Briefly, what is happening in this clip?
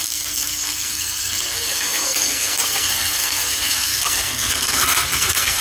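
Several battery-powered Plarail toy trains running together on plastic track: small motors whirring and wheels and plastic cars rattling and clicking over the track.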